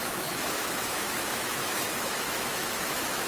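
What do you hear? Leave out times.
Steady rush of flowing stream water, an even hiss with no distinct splashes.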